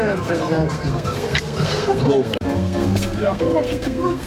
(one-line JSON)
{"title": "[IIIV+tdr] - Jazz klub Riff, Čubura", "date": "2011-11-06 21:16:00", "latitude": "44.80", "longitude": "20.47", "altitude": "144", "timezone": "Europe/Belgrade"}